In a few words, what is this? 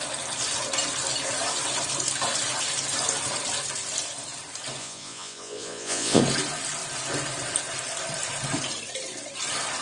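water tap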